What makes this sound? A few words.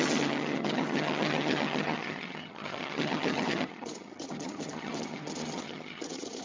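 gunfire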